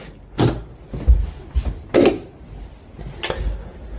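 Footsteps on a wooden floor: a handful of separate knocks, unevenly spaced.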